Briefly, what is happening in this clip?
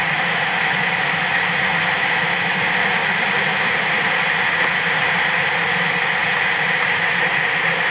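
Steady, unbroken machine-like hum and hiss heard underwater, with no rhythm or change.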